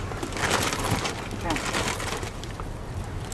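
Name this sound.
wind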